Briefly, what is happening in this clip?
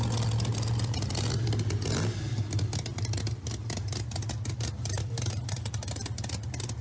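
Pro Mod drag car's ProCharger-supercharged V8 idling loud and steady at close range, a lumpy rumble of rapid, even firing pulses.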